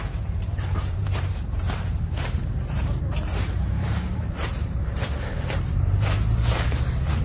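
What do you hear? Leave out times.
Footsteps of a person walking between orchard rows, with frequent irregular crackles over a steady low rumble.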